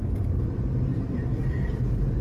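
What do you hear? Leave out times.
Low rumble of a Jeep driving, heard from inside the cab.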